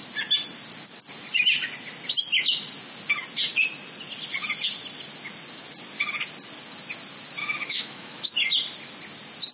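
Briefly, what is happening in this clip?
Outdoor nature ambience: many short bird chirps and calls, scattered irregularly, over a steady high-pitched insect drone.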